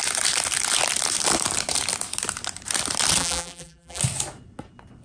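Foil wrapper of a Yu-Gi-Oh booster pack being torn open and crinkled by hand, a dense rustling for about three and a half seconds, then a short rustle just after four seconds.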